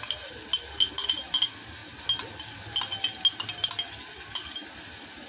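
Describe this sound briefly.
Beef and tomatoes frying in a metal pot: irregular crackling pops over a steady sizzle.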